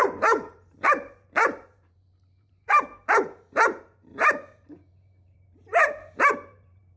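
Five-month-old Deutsch Drahthaar (German wirehaired pointer) puppy barking, about eleven barks in three bunches of five, four and two. It is demand barking for the training bumper held above it.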